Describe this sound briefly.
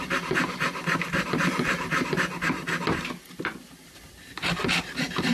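Hand fretsaw cutting through a wooden board with quick, even up-and-down strokes, the blade rasping on each stroke.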